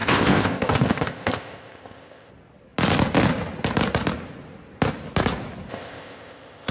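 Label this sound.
fireworks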